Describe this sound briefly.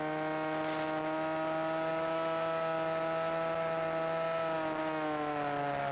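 Electric motor and propeller of an FPV model aircraft running at a steady cruise throttle, heard as a constant pitched whine.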